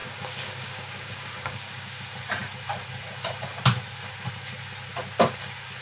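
Squid rings in a cajun sauce sizzling steadily in a nonstick wok on a gas burner, with a few scattered clicks and knocks of a spatula against the pan, the loudest about three and a half and five seconds in.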